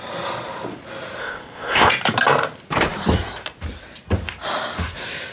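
Several sharp knocks and clattering thumps starting about one and a half seconds in, like things being knocked about and handled, followed by scattered thuds and a short strained breath or groan near the end.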